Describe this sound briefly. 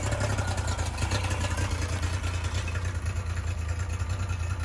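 Yamaha 50 hp tiller outboard running out of the water on its trailer, with a garden hose supplying cooling water. It is revved in rising and falling sweeps.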